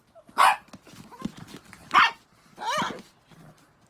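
Chihuahuas barking: three short, high, sharp barks about a second and a half apart, the last one longer and more of a yelp.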